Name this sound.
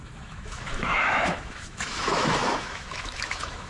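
water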